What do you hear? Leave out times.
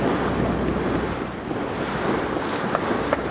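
Sea water rushing and splashing against a moving boat's hull, with wind on the microphone. A run of sharp clicks runs through it, and there are a few short rising-and-falling vocal glides.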